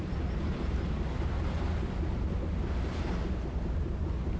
龍門漁港, Huxi Township - In the fishing port
In the fishing port
Zoom H2n MS +XY